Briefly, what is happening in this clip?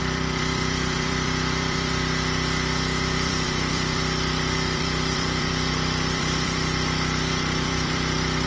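Gas-engine pressure washer running steadily, its small engine holding one even tone.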